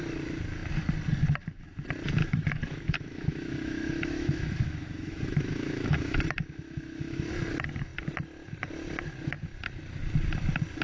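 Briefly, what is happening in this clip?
Dirt bike engine ridden over a rough trail, its pitch rising and falling as the throttle opens and closes, with short throttle-offs and frequent clattering knocks from the bike over bumps.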